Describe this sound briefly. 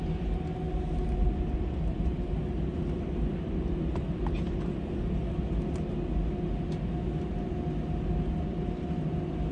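Cabin noise of an Airbus airliner taxiing: a steady low rumble from the jet engines at idle and the rolling gear.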